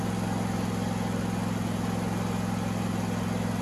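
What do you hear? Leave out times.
Air-cooled Briggs & Stratton 21 hp V-twin four-stroke engine running fast.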